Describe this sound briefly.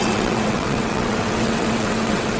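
An 18-ton hydraulic die forging hammer idling between blows: its hydraulic system gives a steady hum with a low tone, over loud, even workshop noise.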